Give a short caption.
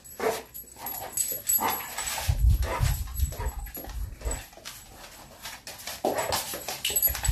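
Labrador retriever searching for a hidden toy, sniffing about, with its claws clicking and scuffing on a wooden floor and scattered low thumps as it moves.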